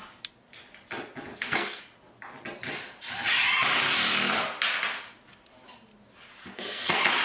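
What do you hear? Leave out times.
Cordless screw gun driving screws through plywood subflooring into the framing below, one screw after another every 6 inches along the edge.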